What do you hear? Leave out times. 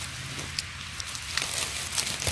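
Fingers brushing aside dry beech leaf litter on the forest floor: faint rustling with a few small crackles and snaps.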